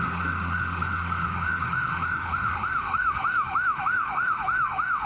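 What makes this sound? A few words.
siren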